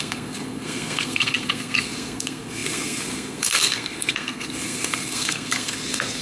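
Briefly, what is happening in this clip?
Light clicks and taps of hard plastic and metal parts being handled and unclipped while a Stihl MS462 chainsaw is taken apart.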